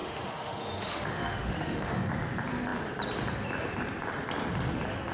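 Badminton hall din: sneakers squeaking on the hardwood floor, scattered sharp racket hits on shuttlecocks, and a steady murmur of voices echoing through the large hall.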